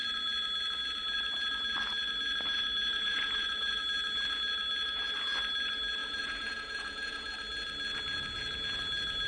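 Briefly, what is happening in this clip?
2TE116 diesel locomotive approaching from a distance with a freight train, its low engine rumble slowly growing louder, over several steady high ringing tones.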